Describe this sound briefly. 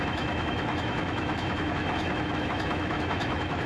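Large inline marine diesel engine running steadily in a ship's engine room.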